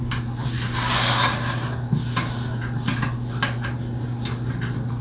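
Hands smoothing and sliding layers of quilted fabric across a wooden tabletop, a soft rubbing rustle, with a few light clicks about three and a half seconds in. A steady low hum runs underneath.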